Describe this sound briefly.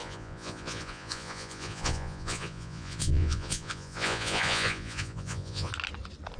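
Gloved hands rummaging through a cardboard box of loose papers: paper and cardboard rustling and crinkling.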